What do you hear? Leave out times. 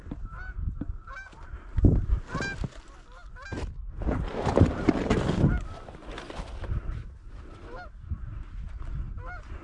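Geese honking over and over in short calls.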